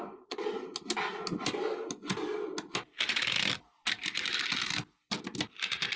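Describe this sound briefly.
Small magnetic balls clicking as they snap together.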